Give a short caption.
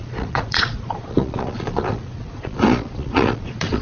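Soft, close chewing of a crunchy Reese's Sticks peanut-butter wafer bar.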